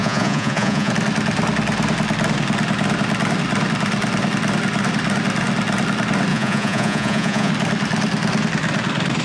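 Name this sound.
motorcycle engine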